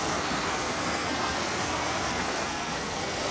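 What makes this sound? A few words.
stream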